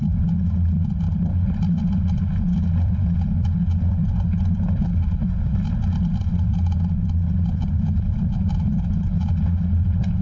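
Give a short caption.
Steady low rumble of wind and motion buffeting a moving camera's microphone, with faint scattered clicks and rattles.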